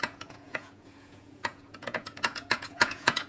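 A metal spoon stirring milkshake in a glass tumbler and clinking against the glass. A few scattered clinks come first, then quicker taps, several a second, from about one and a half seconds in.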